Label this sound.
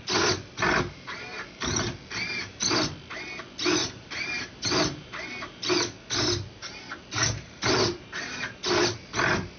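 robot servos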